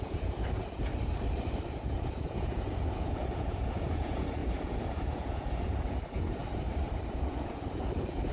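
Deep, steady rumble of the passenger ferry Nissos Rodos's engines as it pulls away from the quay, mixed with wind buffeting the microphone.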